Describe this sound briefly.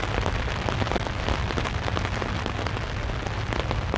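Heavy rain drumming steadily on an umbrella overhead, a dense patter of many fine drop ticks.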